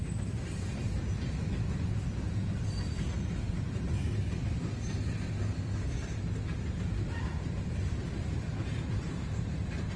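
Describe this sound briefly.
Freight train cars (tank cars and covered hoppers) rolling past, a steady heavy rumble of steel wheels on rail.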